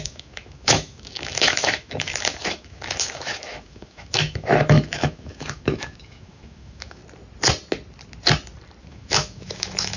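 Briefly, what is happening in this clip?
Hands kneading, stretching and folding glossy slime, which gives irregular sticky pops and crackles as it pulls apart and presses together.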